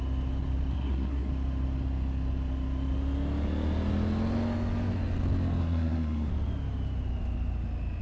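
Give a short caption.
Triumph Tiger 850 Sport's 888 cc inline three-cylinder engine running under load on the move, its revs falling and rising several times as the rider rolls off and accelerates.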